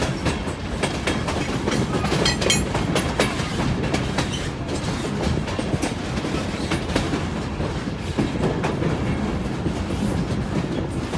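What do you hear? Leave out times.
Steam locomotive chime whistle, several notes sounding together: a short toot.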